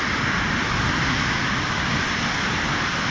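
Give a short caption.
Muddy floodwater rushing and churning through barrage gates.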